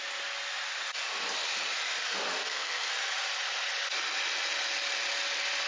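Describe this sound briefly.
iRobot Roomba 694 robot vacuum running over a rough concrete floor: a steady whirring hiss from its motor and brushes.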